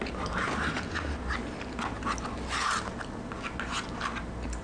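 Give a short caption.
Chewing and biting on a forkful of loaded hash browns.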